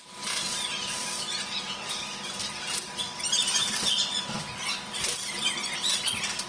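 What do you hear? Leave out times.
Indoor airsoft game noise picked up by a player-worn camera: dense crackling and clattering with many short clicks over a steady hum.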